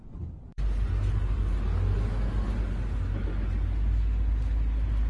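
Storm wind buffeting, heard from inside a car as a steady deep rumble with a rushing hiss over it. It switches abruptly just under half a second in.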